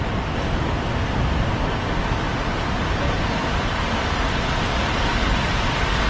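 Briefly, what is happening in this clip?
Heavy rain falling steadily on a wet tiled patio: an even hiss with a low rumble underneath.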